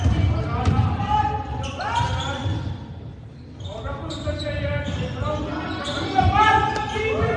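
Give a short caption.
A basketball bouncing on a wooden court floor during play, with repeated short thuds, echoing in a large sports hall.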